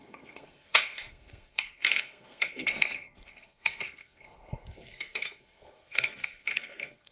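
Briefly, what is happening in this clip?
Speargun's modified trigger mechanism and steel shaft being handled: a series of sharp metallic clicks and short rattles at uneven intervals.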